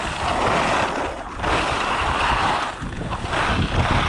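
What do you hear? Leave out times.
Skis scraping and carving on hard-packed groomed snow.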